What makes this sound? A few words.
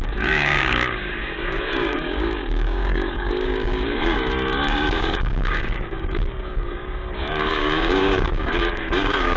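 dirt bike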